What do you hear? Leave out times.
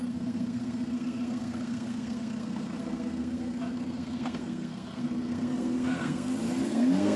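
Jeep Wrangler's engine pulling steadily at low revs as it crawls up a steep dirt trail.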